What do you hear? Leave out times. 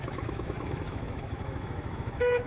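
Royal Enfield Scram 411's single-cylinder engine running steadily under way in city traffic.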